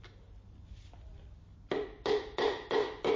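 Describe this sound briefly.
Piston being tapped down through a ring compressor into a cylinder bore of a Ford 302 V8 block with a hammer.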